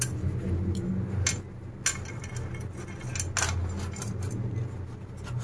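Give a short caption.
Slices of stale, crusty bread being laid and pushed together in a frying pan: scattered dry taps and scrapes of crust against the pan and against each other.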